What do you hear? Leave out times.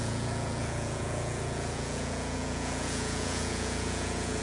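Pressure washer running steadily with a motor drone, and the hiss of water spraying from its wand onto a car's bodywork.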